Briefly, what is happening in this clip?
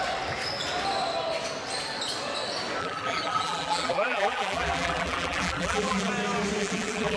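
A basketball being dribbled on a hardwood court in a sports hall.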